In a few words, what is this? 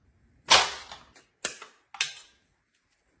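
pouring pasta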